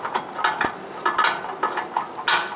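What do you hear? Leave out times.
Ratchet clicking irregularly on a long socket extension as a nut is run onto a catalytic converter flange stud, with a few louder metal clinks.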